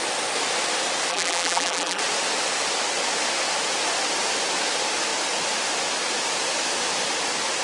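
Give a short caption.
Artificial waterfall, a sheet of water pouring off a ledge into a pool: a steady rush of falling water.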